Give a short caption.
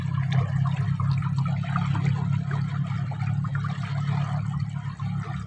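Water trickling and flowing along a small concrete irrigation ditch.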